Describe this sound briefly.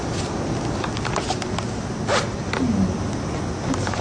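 Haircutting scissors snipping through hair: scattered sharp snips.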